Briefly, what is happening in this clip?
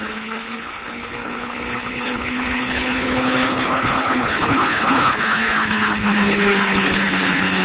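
Engine of a Toyota Racing Series single-seater race car heard onboard at racing speed, its revs repeatedly climbing and falling through the gears and corners.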